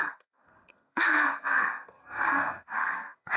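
A woman's heavy, breathy sighs and panting breaths, faintly voiced, about five in quick succession roughly every half second.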